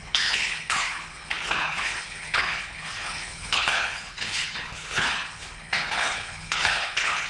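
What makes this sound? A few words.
hockey stick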